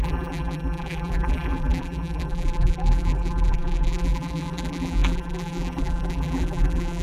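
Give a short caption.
Jeep Wrangler Rubicon Xtreme Recon engine running at crawling speed as the Jeep eases down a rock ledge.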